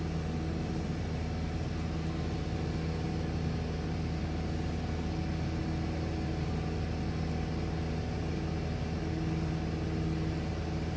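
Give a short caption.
Light aircraft's engine and propeller drone heard from inside the cabin in flight.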